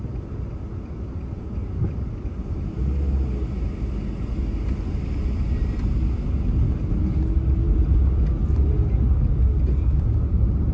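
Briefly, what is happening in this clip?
A car driving.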